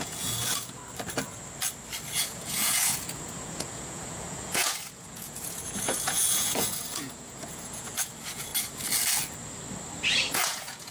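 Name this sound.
BB gun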